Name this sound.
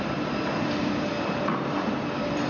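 treadmill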